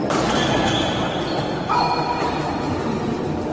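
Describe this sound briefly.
Badminton rally.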